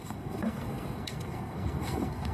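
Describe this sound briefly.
Light, scattered clicks and taps of hands handling the plastic base of an IKEA Svallis wall lamp while a power cable is pushed through its cable entry.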